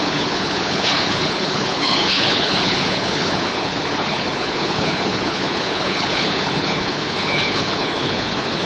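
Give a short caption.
Bottling-plant machinery running with a steady, even noise.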